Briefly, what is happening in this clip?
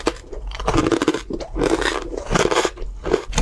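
Close-miked ice being bitten and chewed: a dense, irregular run of crisp crunches, squeaky and crunchy, with no let-up.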